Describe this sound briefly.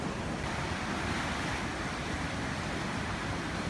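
Muddy floodwater river rushing past in a steady roar, with wind buffeting the phone microphone.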